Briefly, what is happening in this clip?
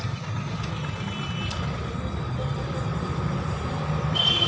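Gas brazing torch flame burning steadily while an aluminium car AC pipe is brazed, with faint short high chirps coming and going several times.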